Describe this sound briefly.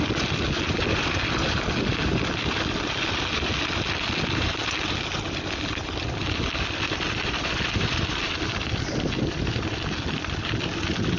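Bicycle tyres rolling over dry fallen leaves and a dirt path.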